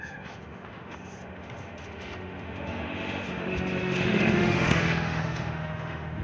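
A motor vehicle passing by: its engine hum swells to its loudest about four to five seconds in, then fades away.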